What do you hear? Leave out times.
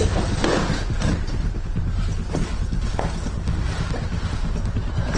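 A steady low rumble throughout, with rustling and a few knocks.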